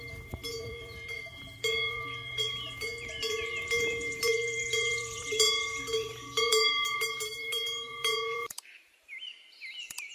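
Many large cowbells on passing cattle clanging and ringing together, as in a désalpe procession. The bells cut off suddenly about eight and a half seconds in, and birds chirp after.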